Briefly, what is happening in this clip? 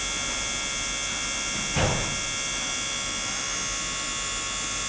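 Steady electrical hum with many high fixed-pitch whining tones from a running flow-through ultrasonic water system. A few dull knocks, about four in all, come as the ultrasonic tester's sensor probe is handled against the aluminium box.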